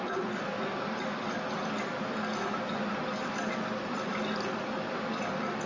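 Steady watery hiss in a filled bathtub, with faint scattered drips and ticks.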